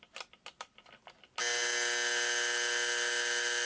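JVC Videosphere flip clock being wound forward with a quick run of clicks, then about one and a half seconds in its alarm buzzer goes off, a loud, steady buzz showing that the repaired alarm works.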